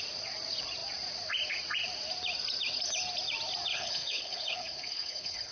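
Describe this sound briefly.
Nature soundscape: several birds singing and calling in bursts and rapid trills over a steady high insect drone.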